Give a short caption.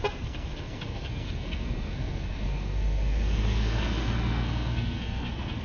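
Motorbike and car traffic on a flooded street: steady engine and water noise.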